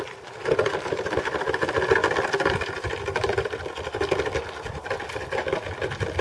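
A small motor-driven machine running steadily with a fast, even chattering rhythm. It starts about half a second in and cuts off abruptly at the end.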